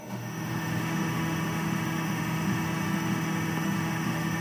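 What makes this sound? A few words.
milling machine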